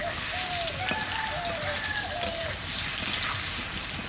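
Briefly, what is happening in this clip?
Cubes of boiled elephant foot yam frying in hot mustard oil in an aluminium kadai.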